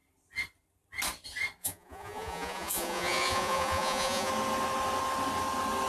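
Crest Audio CA4 power amplifier being switched on: after a few short handling clicks and knocks, its cooling fan starts about two seconds in, rising briefly in pitch, then runs with a steady whir.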